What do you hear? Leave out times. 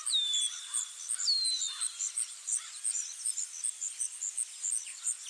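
Forest ambience: an insect chorus trills steadily in a high, evenly pulsing band.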